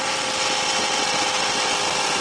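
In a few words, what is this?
aircraft engine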